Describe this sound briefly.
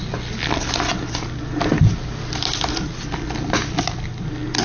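Plastic card sleeves and top loaders rustling and crinkling as trading cards are slid into them by gloved hands, with scattered light clicks.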